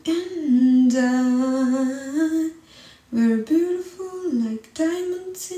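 A woman singing a wordless tune with no accompaniment, in three phrases of long held notes that step up and down in pitch.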